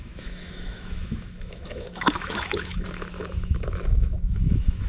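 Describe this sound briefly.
A small largemouth bass is released over the side of a boat: clothing and handling noise on a body-worn microphone.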